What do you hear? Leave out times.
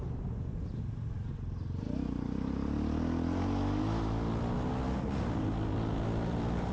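Motorcycle engine heard from the rider's seat.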